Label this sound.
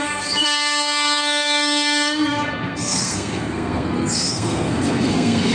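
train horn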